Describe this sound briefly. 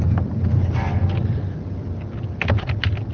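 Computer keyboard being typed on.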